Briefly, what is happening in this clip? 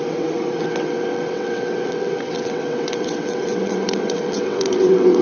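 Hand wrench on the oil pump bolts of a GM LS engine block, tightening them while feeler-gauge shims hold the pump gear centred in its housing.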